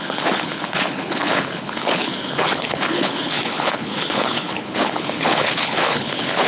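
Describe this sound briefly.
Footsteps in snow.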